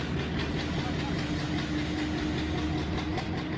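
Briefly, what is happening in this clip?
ALCO WDG3A diesel locomotive's V16 four-stroke DL560C engine working hard as it pulls a passenger train away, chugging with a rapid, steady beat, along with the coaches rumbling over the rails.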